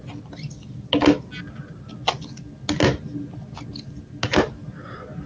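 Clear plastic card holders clicking against each other as a small stack of trading cards is flipped through by hand: four or five sharp clicks, roughly a second apart.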